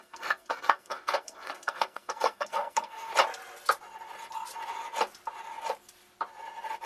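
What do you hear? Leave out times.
Drawknife shaving a bitternut hickory handle blank: a quick, uneven run of short scraping strokes as the blade takes off shavings.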